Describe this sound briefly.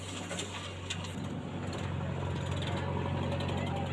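Heavy diesel engine running steadily at working speed.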